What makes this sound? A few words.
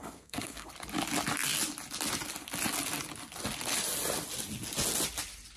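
plastic wrap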